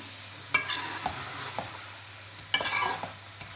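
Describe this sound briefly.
Metal spoon scraping and knocking against a steel kadhai as potatoes and mungre (radish seed pods) are stirred while frying in oil, with a steady sizzle underneath.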